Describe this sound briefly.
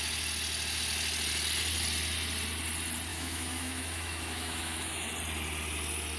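Caterpillar 320D hydraulic excavator at work, its six-cylinder diesel engine running steadily, the note rising and falling a little with the load of digging and swinging.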